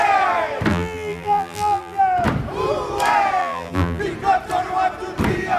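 A group of men chanting and shouting a Māori haka in unison, their voices rising and falling in forceful lines. Heavy thumps land about every second and a half, in time with the chant.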